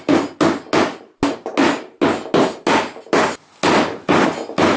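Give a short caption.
Rubber mallet rapidly tapping a Baltic birch plywood tabletop to seat it onto the legs.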